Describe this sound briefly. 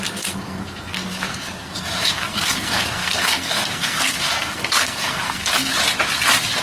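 Razor clams being washed by hand in a metal basin of water: water sloshing and splashing while the shells clatter against each other and the basin in quick, irregular clicks.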